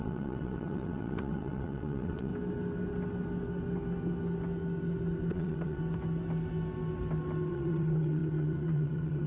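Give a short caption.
Boeing 737-800's CFM56-7B jet engines at taxi power, heard inside the cabin as a steady low hum and rumble.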